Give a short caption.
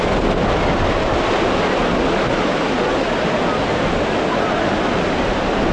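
Ocean surf washing onto the beach: a steady rushing.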